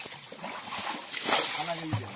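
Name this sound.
water splashing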